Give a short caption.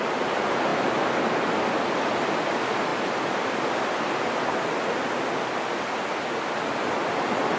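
Low surf breaking and washing up a flat sandy beach: a steady rush of waves that swells slightly now and then.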